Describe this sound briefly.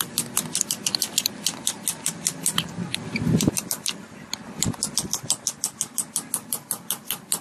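Hand hammer striking red-hot steel from a bearing ring on a steel block anvil.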